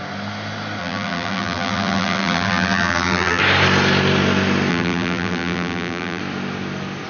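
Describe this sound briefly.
A motorbike passing by on an asphalt road.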